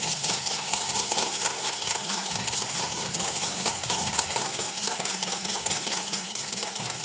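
Wire whisk beating rapidly against the inside of a stainless steel mixing bowl, a fast, steady metallic clatter, as oil is whisked into balsamic vinegar to emulsify a vinaigrette.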